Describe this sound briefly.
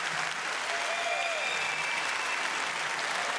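A concert audience applauding steadily.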